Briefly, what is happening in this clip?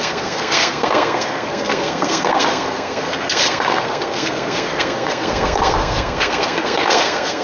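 Tennis rally.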